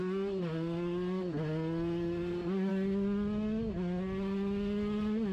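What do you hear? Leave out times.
2006 KTM EXC 125 two-stroke engine with an FMF Shorty silencer, ridden hard.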